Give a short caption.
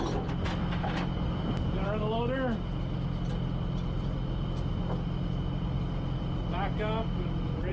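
A heavy diesel engine idles steadily while a steel chain and shackle clink and rattle as they are hooked onto a lifting eye.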